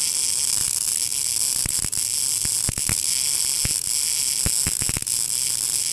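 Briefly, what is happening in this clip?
MIG welding arc from an NBC-288 inverter welder laying a corner bead on steel: a loud, steady hiss full of sharp, irregular crackling pops as the wire feeds into the weld.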